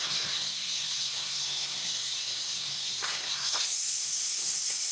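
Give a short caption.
Pressure cooker venting steam from its valve at full pressure.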